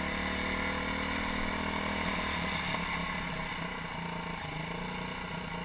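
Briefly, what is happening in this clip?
BM Motard 200 supermoto's small single-cylinder engine running while riding.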